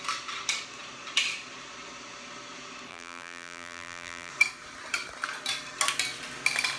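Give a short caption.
Marbles clattering through a plastic marble run: quick, irregular clicks and rattles as they drop through the chutes and spiral funnels.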